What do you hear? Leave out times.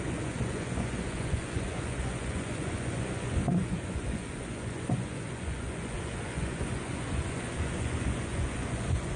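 Steady rush of a mountain stream running over rocks.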